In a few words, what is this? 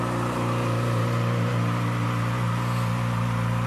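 motorcycle engine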